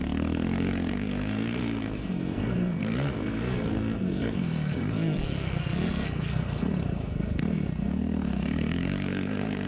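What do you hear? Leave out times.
2005 Yamaha YZ450F four-stroke single-cylinder motocross engine under hard riding, its revs rising and falling over and over, heard from a helmet camera on the rider.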